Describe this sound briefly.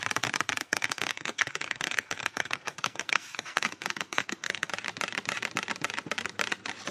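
Pink paper cards being fluttered rapidly by hand: a dense, fast crackling flutter that keeps up throughout.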